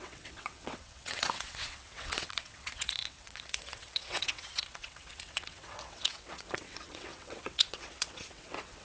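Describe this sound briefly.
Aluminium foil wrapped around a chicken gyro crinkling and crackling as it is handled and bitten into, mixed with close-miked biting and chewing of the wrap.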